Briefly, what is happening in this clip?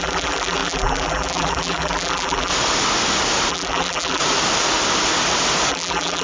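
Heavy rain pouring steadily, a dense even hiss.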